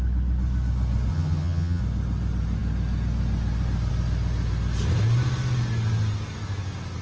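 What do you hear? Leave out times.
Car engine idling steadily.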